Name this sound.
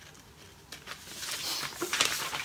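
paper handling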